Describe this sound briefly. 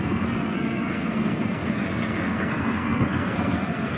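2010-model Swaraj 8100 combine harvester, fitted with a straw management system (SMS), running steadily while it cuts ripe paddy: a continuous mechanical din from its engine and threshing gear that grows slowly louder as the machine comes closer.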